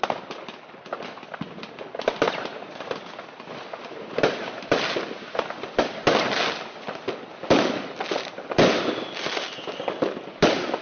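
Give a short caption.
Fireworks and firecrackers (cohetes) going off.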